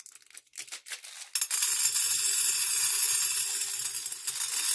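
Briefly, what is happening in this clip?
Plastic piping bags crinkling as they are handled and cut open with scissors, with plastic pearl beads and sequins spilling and rattling into a glass baking dish.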